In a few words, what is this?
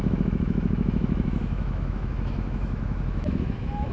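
motorcycle engine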